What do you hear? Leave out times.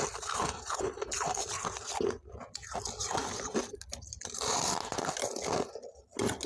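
Close-up biting and chewing of white, powdery frost-ice: a dense, continuous crackle of crunches.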